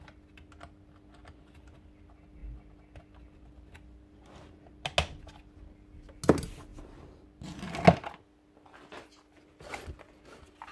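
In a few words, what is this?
tool parts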